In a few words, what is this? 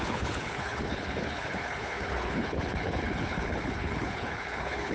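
skid steer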